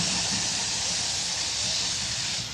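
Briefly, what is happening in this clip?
Steam locomotives, a BR Standard 4MT 2-6-4T and an Ivatt 4MT 2-6-0, moving slowly in reverse.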